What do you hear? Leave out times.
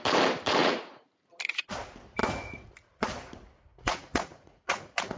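9mm BUL Armoury 1911 pistol firing rapid strings of shots, many in quick pairs, with short pauses between groups. A brief metallic ring follows a few of the shots.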